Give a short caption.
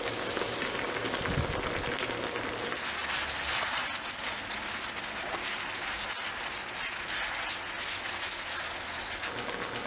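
Spicy marinated chicken for dakgalbi sizzling on a hot griddle pan, a steady frying hiss.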